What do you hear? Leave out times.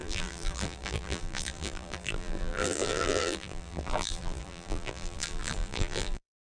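Close-miked eating of mulhoe, cold raw-fish soup with noodles.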